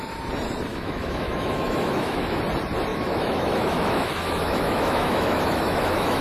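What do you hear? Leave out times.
Go-kart engine running hard, with heavy wind rushing over the microphone.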